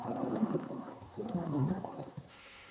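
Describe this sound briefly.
Sea water splashing and washing at the surface, giving way to softer, muffled swells of water.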